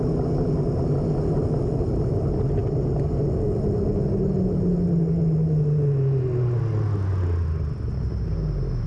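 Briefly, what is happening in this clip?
A motor vehicle running with a loud, steady rumble.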